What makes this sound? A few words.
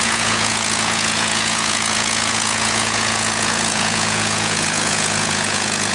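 aircraft engine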